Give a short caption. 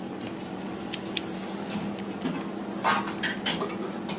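Kitchen food-preparation clatter.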